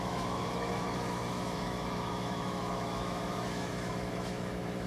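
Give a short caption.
Steady low mechanical hum of an aquarium air pump running the tank's sponge filters, unchanging throughout.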